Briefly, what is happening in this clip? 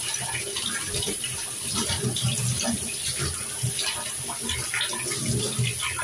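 Kitchen tap running into a sink while potatoes are washed under it, the water splashing unevenly as they are handled.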